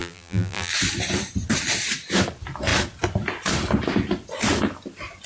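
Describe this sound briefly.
Bare feet stomping on and squashing torn-up white bread on a tile floor.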